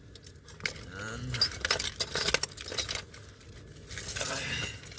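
Metal hand tools clinking and jangling inside a soft tool bag as it is handled, with a cluster of sharp clicks in the middle.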